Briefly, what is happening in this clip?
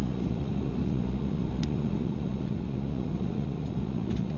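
Airbus A330 cabin noise in flight, heard from a window seat over the wing: the jet engines and rushing air make a steady, even low rumble.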